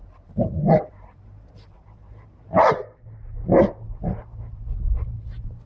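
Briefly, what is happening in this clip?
Dogs at rough play, barking.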